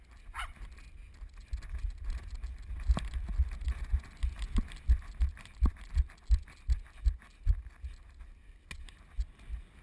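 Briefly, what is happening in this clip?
Running footfalls heard through a head-strapped GoPro in its waterproof housing.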